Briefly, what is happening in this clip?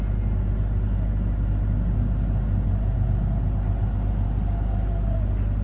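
Soundproofed Isuzu diesel generator set (IP25, 25 kVA) running steadily, its in-line four-cylinder four-stroke engine giving a constant low drone with no change in speed.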